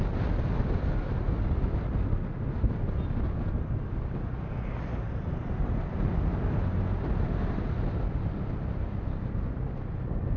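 Wind rushing over the microphone of a moving motorcycle, over a steady low engine hum.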